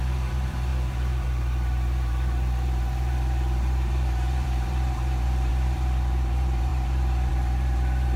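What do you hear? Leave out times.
An engine running steadily at idle: a low, even hum that does not change.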